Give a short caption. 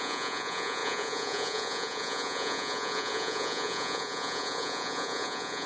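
Nissan VQ35DE 3.5-litre V6 idling steadily with a timing chain rattle, the sign of worn timing chain tensioners and guides.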